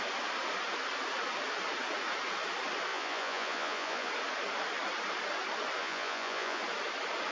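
Steady, even rushing of flowing water, like a river or stream, with no bird calls over it.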